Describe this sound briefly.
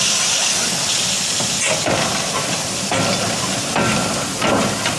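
Narrow-gauge steam locomotive standing with steam hissing steadily while it is turned by hand on a turntable.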